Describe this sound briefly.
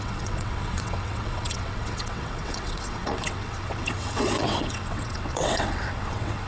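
Close-miked eating sounds: fingers picking at crispy fried chicken and rice on plastic plates, and chewing. These come as scattered soft clicks, crackles and smacks.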